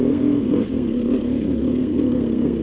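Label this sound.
dirt bike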